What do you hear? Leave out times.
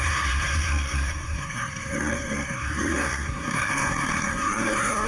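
Motocross dirt bike engine revving up and dropping back again and again as it is ridden hard around the track.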